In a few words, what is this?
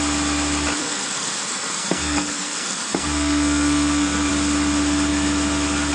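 sewing machine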